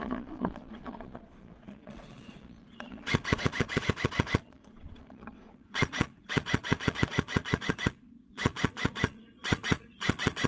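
Airsoft rifle firing full-auto bursts close by: four runs of rapid, even shots, about a dozen a second, each lasting one to two seconds, the first starting about three seconds in.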